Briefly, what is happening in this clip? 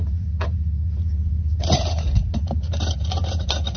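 A caulking gun clicking a few times as silicone sealant is laid around solar panel mounting brackets.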